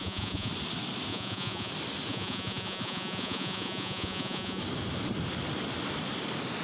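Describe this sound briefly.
Rough sea surf breaking on a sandy beach in a steady, continuous wash of waves, with wind buffeting the microphone.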